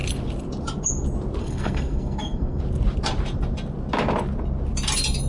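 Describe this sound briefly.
Scattered clicks, knocks and a ringing metallic clink as gear is handled at the back of a pickup truck, over a steady low hum.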